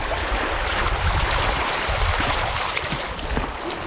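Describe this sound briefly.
Wind buffeting the microphone over a steady wash of lake waves on a beach.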